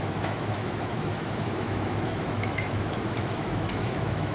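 A metal spoon clinks lightly against a ceramic mug a few times in the second half, each clink ringing briefly, over a steady low hum.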